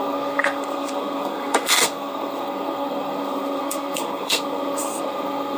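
Pens and a highlighter marker being put down and picked up on a desk: a few light clicks and taps, the loudest pair about two seconds in and another near four and a half seconds, over a steady electrical hum.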